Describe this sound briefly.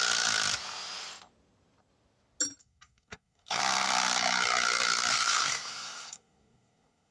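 Kobalt XTR 24-volt impact driver hammering in reverse, backing fasteners out of a log.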